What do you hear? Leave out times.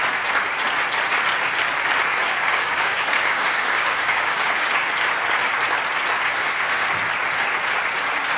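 A large audience applauding in a long, steady round of applause.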